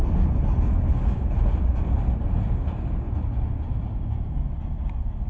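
Freight train wagons rolling past close by: a heavy, steady low rumble of steel wheels on rail that eases off a little near the end as the last wagons go by.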